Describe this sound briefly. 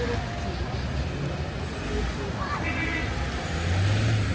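Street traffic at a city intersection: engines of a bus, a box truck and cars running low and steady as they move through.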